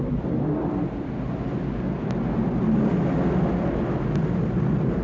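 A steady low rumble, with no clear rhythm or pitch changes.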